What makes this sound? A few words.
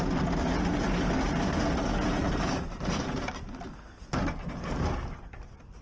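treadmill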